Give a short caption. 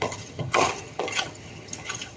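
Wire whisk stirring wheat flour into an oil-and-sugar mixture in a ceramic bowl, its tines clicking and scraping against the bowl.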